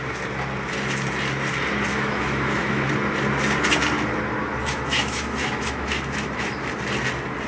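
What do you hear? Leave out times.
Kittens playing with a small toy on a tiled floor.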